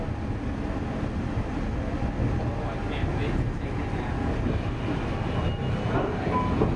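Walt Disney World monorail car in motion, heard from inside the cabin: a steady low rumble of the train running along its track.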